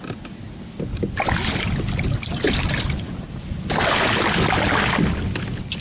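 Water splashing and sloshing at the side of a kayak as a hooked bass is fought near the boat. The splashing comes in two spells, from about a second in, and the second is louder.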